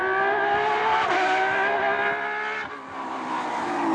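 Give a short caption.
Porsche 911 GT3 rally cars' flat-six engines revving hard past the roadside. The pitch climbs as they accelerate and drops sharply at gear changes and lifts off the throttle.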